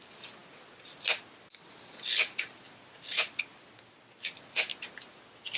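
Small sharp scissors snipping through white acrylic yarn wound on a plastic pom-pom maker, cutting along its centre groove. A series of short, irregular snips, about one a second, the sharpest about a second in.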